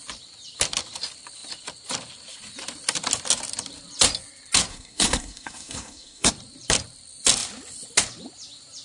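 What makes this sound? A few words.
bamboo panel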